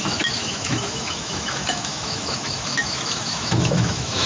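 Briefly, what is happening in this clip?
Night insects trilling steadily in a fast, even pulse, with scattered clinks and taps of plates, bowls and spoons.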